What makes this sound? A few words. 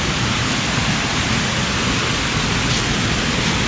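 stream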